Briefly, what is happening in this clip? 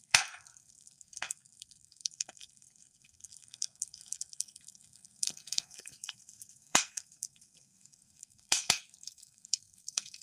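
Irregular sharp snaps and crackles of dry leaf litter and cut bamboo, with a few longer crackling stretches.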